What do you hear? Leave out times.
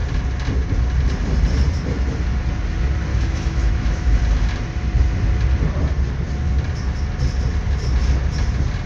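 Passenger train running along the track, heard from inside the carriage: a steady low rumble with the clatter of wheels over the rails and a faint steady hum above it.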